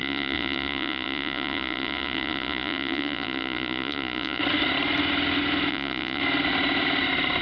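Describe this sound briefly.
Onboard sound of a 2015 BMW R1200GS Adventure's boxer-twin engine running steadily at cruising speed on a wet gravel road, over a constant rush of wind and tyre noise.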